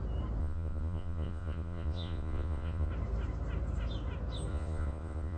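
Small birds chirping: a quick run of short high notes through the middle, with a few sharp downward-sliding calls, over a steady low rumble.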